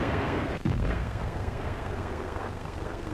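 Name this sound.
artillery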